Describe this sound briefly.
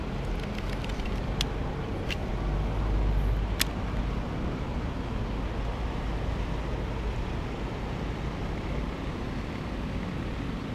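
Steady rumble of road traffic.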